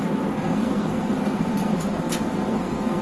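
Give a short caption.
Downdraft paint booth's extractor fan running steadily: an even low hum with a faint steady tone over it, and a few faint ticks.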